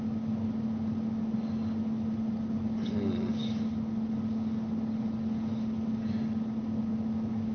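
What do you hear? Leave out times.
Steady low room hum with a single constant tone underneath, unchanging throughout.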